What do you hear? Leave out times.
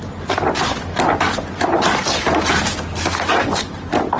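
Thick wallpaper sample sheets in a large sample book rustling and flapping as they are turned over one after another, in short, irregular swishes.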